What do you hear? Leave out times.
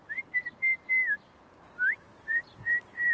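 A person whistling to call a dog: two short four-note whistled phrases, each opening with a quick rising note and ending on a falling one.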